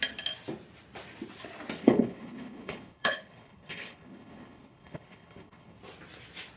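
A spoon knocking and clinking against a glass bowl as gram-flour (besan) batter is stirred. There are a few scattered taps in the first half, including one sharp clink that rings briefly about three seconds in, and a last light tap near the end.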